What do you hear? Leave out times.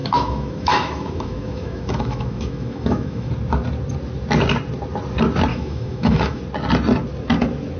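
Pink plastic hand-held can opener being turned around the rim of a metal can: irregular clicks and scrapes as its cutting wheel works along the rim.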